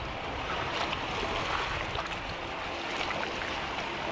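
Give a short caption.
Outboard motor of a small open fishing boat running as the boat pulls away from shore, over waves washing at the water's edge and wind on the microphone.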